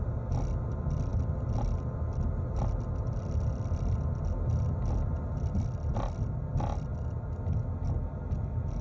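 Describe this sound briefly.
Car engine and road rumble heard from inside the cabin as the car pulls away from a stop and drives slowly, with a few light clicks scattered through.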